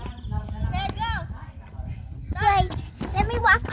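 Voices of a few people talking in short bursts, over a steady low rumble of wind on the microphone.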